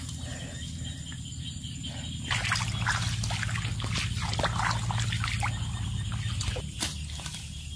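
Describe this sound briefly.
Wet mud squelching and shallow water sloshing as hands dig into a muddy bank.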